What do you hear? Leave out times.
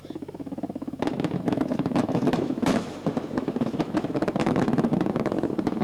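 A rapid string of sharp blast reports from more than 330 buried explosive charges fired one after another along an earthen dyke.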